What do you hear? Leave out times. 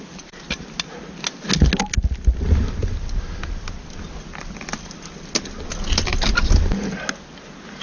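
Climbing gear at work on a mixed rock-and-ice route: ice axe picks and crampon points tapping and scraping on rock and ice, with metal hardware on the harness clinking.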